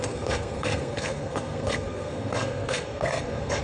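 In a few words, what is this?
spatula stirring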